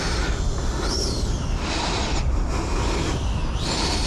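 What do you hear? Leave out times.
Wind rumbling and buffeting against the microphone outdoors, with faint high-pitched tones that rise and fall a few times.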